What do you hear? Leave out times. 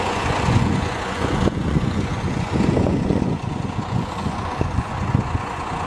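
Diesel rail vehicle engine idling steadily.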